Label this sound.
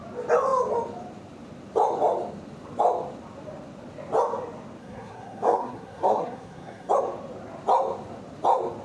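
dog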